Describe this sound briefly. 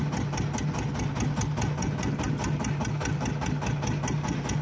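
Fishing boat's engine running steadily with a fast, even beat.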